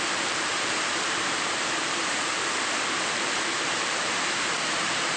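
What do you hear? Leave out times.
Heavy rain pouring down, a loud, steady, even rush.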